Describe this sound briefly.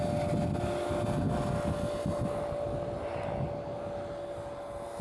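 Radio-controlled 450-size AS350 Squirrel scale helicopter flying, with the steady high whine of its motor and rotor shifting in tone as it moves back and forth past the microphone.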